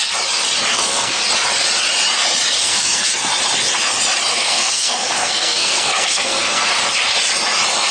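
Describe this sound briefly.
VX5000 steam cleaner's nozzle jetting steam into a car door jamb: a continuous high hiss with small surges as the nozzle is worked up and down, agitating degreaser on the jamb.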